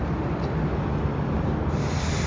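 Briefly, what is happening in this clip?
Steady low outdoor background rumble.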